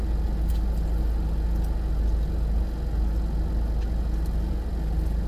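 Steady low hum of a car idling with its air conditioning running, with a few faint clicks of eating and finger-licking.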